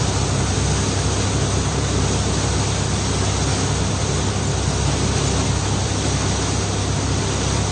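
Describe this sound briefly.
Old Allis-Chalmers combine harvester running steadily as it works, a loud low engine hum with the hiss of its machinery.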